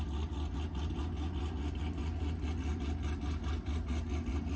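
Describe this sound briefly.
Supercharged Pontiac G8 GT V8 engine running steadily at idle, a loud, even pulsing exhaust note heavy in the low end.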